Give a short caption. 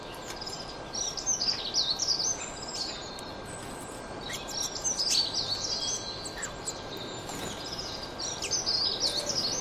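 Small songbirds singing.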